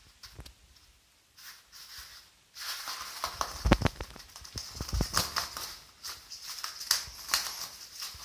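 Toilet paper being pulled and crumpled by hand: a crackly paper rustle that starts about two and a half seconds in and stops just before the end, with a few sharp crinkles and dull handling thumps.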